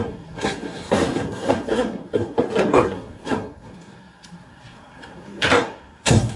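Hands and tools rubbing and scraping against the bare sheet-metal pillar of a stripped truck cab in a run of irregular strokes, then two loud clunks of tools being handled near the end.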